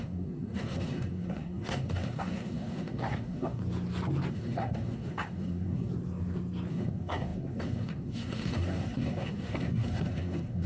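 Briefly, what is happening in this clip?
Dachshund puppies scuffling and playing.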